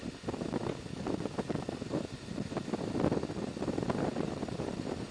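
Wind buffeting the microphone on a Harley-Davidson Electra Glide at road speed: a loud, uneven rush, with the motorcycle's running noise underneath.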